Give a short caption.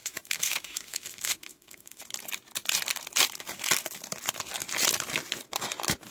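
Plastic wrapper of a Topps WWE Raw trading-card pack crinkling and tearing as it is ripped open by hand. It is a dense crackle of sharp snaps in two busy spells.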